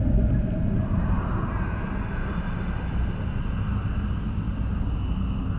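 Low, dense rumbling drone with a hissing mid-range layer that swells about a second in and holds steady.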